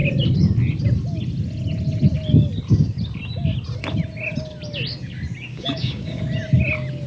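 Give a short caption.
Birds chirping and singing.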